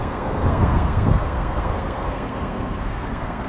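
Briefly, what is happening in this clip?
Outdoor street ambience: road traffic running.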